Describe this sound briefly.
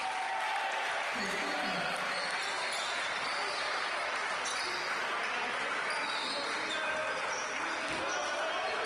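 Indoor basketball game sound: a basketball bouncing on the court amid a steady crowd of voices, echoing in a large hall.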